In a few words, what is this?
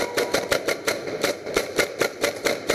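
airsoft gun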